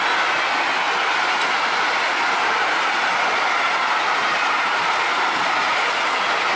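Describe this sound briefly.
A long freight train of covered hopper wagons rolling past close by: a steady loud rumble and clatter of wheels on the rails, with high, drawn-out squealing from the wheels on the curve.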